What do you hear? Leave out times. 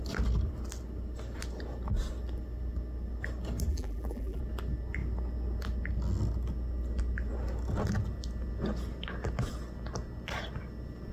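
Australian Labradoodle puppy chewing and biting a rubber ball toy with rope tugs: faint, irregular gnawing clicks and crunches.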